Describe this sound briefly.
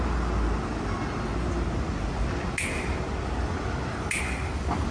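City street ambience: a steady low traffic rumble.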